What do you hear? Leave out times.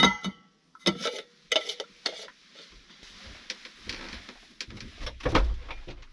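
Water splashing and dishes clinking in a string of separate bursts and sharp clicks, with quieter hissing between them.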